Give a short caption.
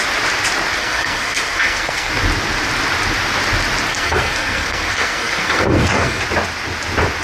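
Heavy rain falling steadily during a thunderstorm.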